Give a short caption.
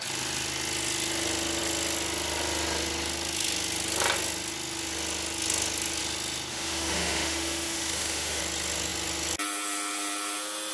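Pégas 21-inch scroll saw running and cutting through a wooden tree slice.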